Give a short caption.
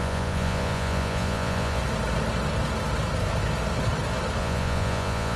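Powerscreen Chieftain 2200 mobile screening plant running while it screens sand: a steady diesel engine and machinery din that does not change.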